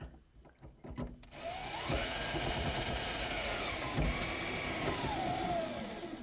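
Cordless drill driving a mounting bolt up through the cabinet to secure an over-the-range microwave. The motor whines for about five seconds, rising in pitch as it spins up, with a single click partway through. It slows and stops near the end as the bolt draws tight.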